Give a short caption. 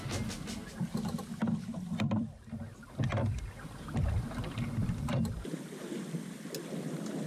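Snipe sailing dinghy under way: water washing and lapping along the hull.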